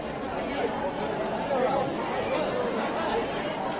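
Crowd chatter: many voices of a seated crowd of students talking at once, overlapping into a steady babble.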